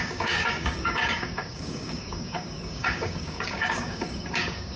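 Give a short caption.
Metal sliding bolt on a wooden stable door clicking and rattling as it is handled and nosed by an elephant's trunk, in irregular clusters of knocks. A steady high chirring of crickets runs underneath.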